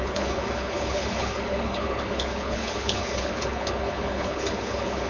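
Wooden spatula pressing and smoothing a sticky barfi mixture in a metal tray, giving a few light, irregular ticks and scrapes over a steady background hum.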